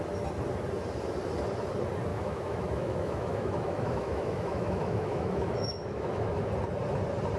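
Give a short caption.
Two LMS Stanier Class 5 "Black 5" steam locomotives moving off together as light engines, a steady loud rumble of wheels and working steam with no clear exhaust beat.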